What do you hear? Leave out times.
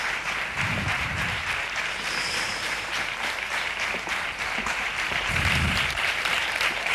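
An audience applauding steadily in a theatre hall, a continuous crackle of many hands clapping.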